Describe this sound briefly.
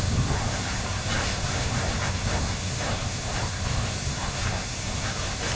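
Scratchy rubbing of a computer mouse dragged across the desk during paintbrush strokes, with a low rumble while it moves.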